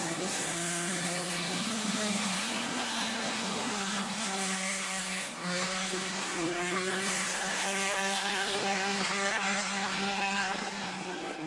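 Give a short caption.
A pack of 50cc two-stroke racing mopeds and scooters running together, several engines revving at once, their pitches rising and falling.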